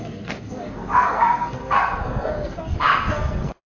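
A dog barking three times, about a second apart.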